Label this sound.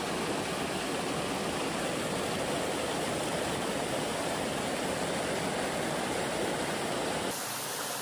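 stream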